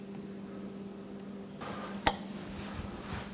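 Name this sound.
clicks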